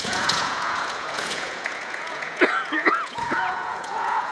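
Busy kendo tournament hall: a steady murmur of many people with scattered sharp taps and claps, and a short high-pitched shout a little past halfway through.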